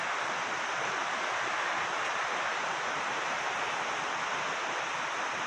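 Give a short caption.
Steady, even rushing of a river's flowing water.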